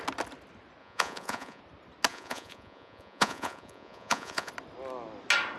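Sharp clicks and knocks in quick groups of two or three, about once a second: small metal finds such as old cartridges being handled and pulled off a fishing magnet.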